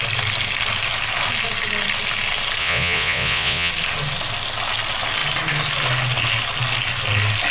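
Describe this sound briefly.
Pabda fish sizzling steadily in hot oil in a kadai on a low flame, with a metal spatula scraping against the pan now and then as it is worked under the fish to turn them.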